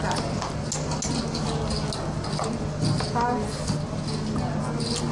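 Scattered sharp clicks of poker chips being handled and put down on the table, over a steady low hum and faint talk.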